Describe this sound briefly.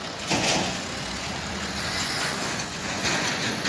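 Diesel farm tractors running under load as a tractor pulls a loaded trolley away.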